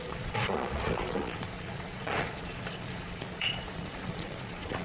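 A handful of sharp clicks and knocks as the cap of a glass Worcestershire sauce bottle is handled and twisted open. The loudest comes under a second in. Underneath is a steady sizzle of food frying.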